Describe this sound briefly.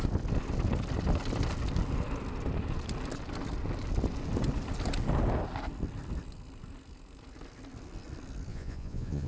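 Mountain bike rolling fast downhill over a loose gravel and dirt trail: steady tyre rumble and chatter from the bike, with wind buffeting the helmet-mounted camera microphone.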